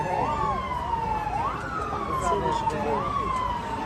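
Emergency vehicle siren sounding through a street crowd, its pitch jumping up and sliding slowly down again, repeating about every second and a half. A crowd's voices murmur underneath.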